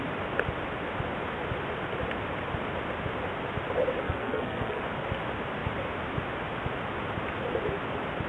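Muffled steady underwater hiss picked up by a submerged camera, with scattered small clicks and a few faint gurgles about halfway through and again near the end.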